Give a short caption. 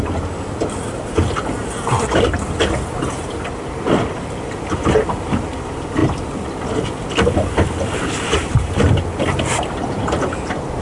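Small waves lapping and slapping against the hull of a small moored fishing boat.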